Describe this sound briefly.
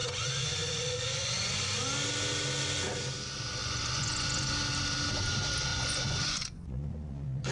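DeWalt cordless drill boring through a boat's swim platform.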